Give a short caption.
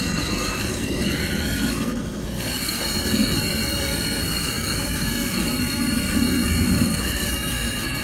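Caterpillar 235 excavator working: its diesel engine runs steadily, with a low rumble under a high whine that shifts up and down in pitch a few times.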